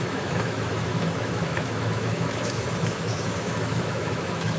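Steady background hiss over a low hum, with a few faint light clicks from a fork against the plate.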